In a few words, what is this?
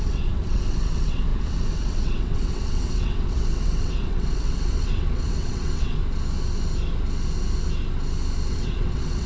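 wind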